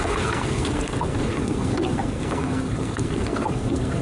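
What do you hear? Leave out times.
Water trickling and dripping off a wet fishing net as it is hauled over the side of a wooden boat, with scattered small taps and splashes from the net and hull.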